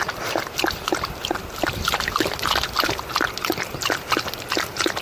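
A small terrier lapping water from the mouth of a hand-held plastic water bottle: a quick, uneven run of soft wet clicks, several a second.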